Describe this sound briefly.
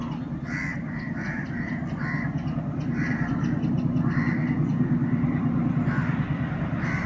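Crows cawing over and over in short calls.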